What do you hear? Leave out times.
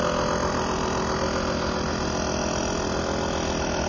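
Portable battery-powered air pump running steadily, filling the air reservoir of a pneumatic antenna launcher.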